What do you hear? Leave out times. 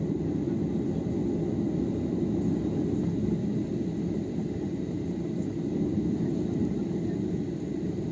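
Steady rumble of a jet airliner's engines and airflow heard from inside the cabin as the plane taxis.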